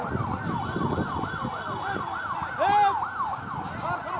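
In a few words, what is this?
siren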